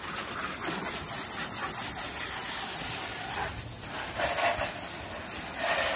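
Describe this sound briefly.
Water jet from a hose spray nozzle hitting a car's bodywork and the concrete beneath it.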